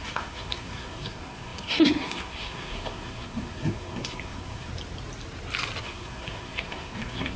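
A person chewing fried food with scattered small mouth clicks and crunches, and a brief vocal sound about one and a half seconds in.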